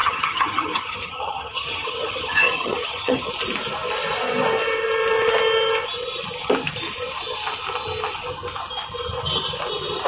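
Sharp metal clinks and taps of cooking utensils against a steel griddle, several in the first second and a few single ones later, over a steady hiss of eggs frying in oil on the hot flat-top plate.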